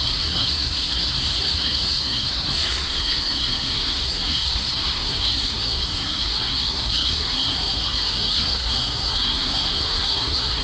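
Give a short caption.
Night insects chirping: an evenly repeating pulsed chirp over a continuous high trill, with a steady low rumble underneath.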